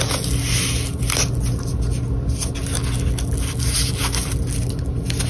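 Small crackles and clicks of a protective wrapping being picked at and peeled from a headset's microphone, with one sharper click about a second in.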